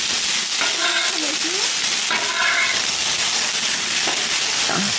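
Shrimp and frozen mixed vegetables sizzling steadily on a hot Blackstone flat-top griddle, with a few light clicks.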